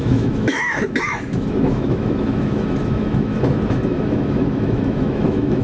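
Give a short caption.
Class 101 diesel multiple unit running along the line, heard from inside the driving cab: the underfloor diesel engines give a steady drone, with light clicks from the wheels over the rail joints.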